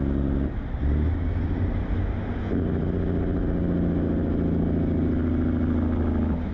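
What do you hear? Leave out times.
Heavy truck's engine running loud and steady up close, its note stepping to new pitches several times.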